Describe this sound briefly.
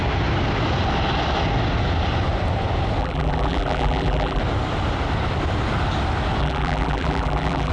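Boeing 777-300ER's two GE90-115B turbofans at takeoff power.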